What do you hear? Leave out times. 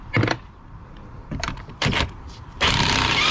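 Cordless power tool, an impact wrench or electric ratchet, running in a series of short runs.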